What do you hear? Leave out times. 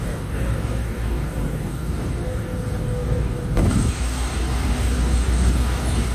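Heavy diesel earthmoving machinery running steadily.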